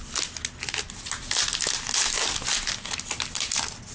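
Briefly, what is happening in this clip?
Foil wrappers of 2019 Topps Allen and Ginter trading-card packs being torn open and crinkled in the hands, in repeated spells of crackling, with cards riffled through between them.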